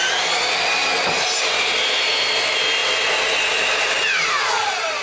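Delta miter saw running at full speed and cutting through a wooden board, its motor giving a steady high whine. About four seconds in the whine falls steeply in pitch as the blade spins down after the trigger is released.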